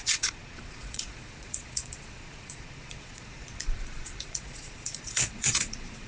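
Scattered light clicks and taps of black aluminium maker-slide extrusion rails being handled and lifted out of foam packaging, with two sharper knocks about five seconds in.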